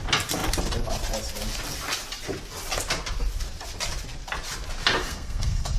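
Wooden pedal rice thresher being lifted and shifted: repeated knocks and scrapes of its wooden tub, over a steady low rumble.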